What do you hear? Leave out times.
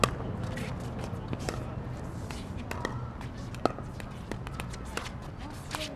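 Pickleball paddles hitting a plastic pickleball in doubles rallies.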